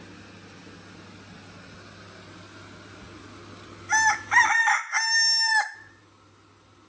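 A rooster crows once about three and a half seconds in, a cock-a-doodle-doo of a few short notes ending in one long held note. Before it, a window air conditioner hums steadily.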